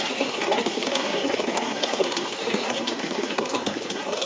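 Just-boiled water poured in a steady stream from an electric kettle into a stainless steel bowl; the pour stops abruptly near the end.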